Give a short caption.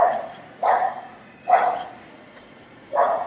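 A dog barking repeatedly, another dog rather than the French bulldog on camera: a quick run of about nine barks, a short pause.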